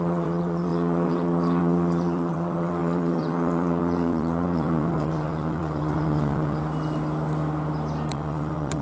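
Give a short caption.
Piper PA-28-180 Cherokee's four-cylinder Lycoming O-360 engine and propeller droning steadily as the light aircraft flies overhead.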